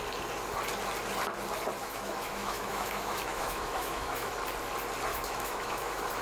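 A wooden spatula stirring thick, hot, ghee-rich halwa in a nonstick pan: a steady wet bubbling and sticky stirring noise with small ticks and a few sharper knocks of the spatula against the pan. The halwa is at its finishing stage, thick enough to come away from the pan.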